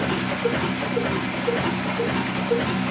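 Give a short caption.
Diamond 22 HP slow-speed horizontal diesel engine (a 'kala engine') running steadily at about 275 rpm.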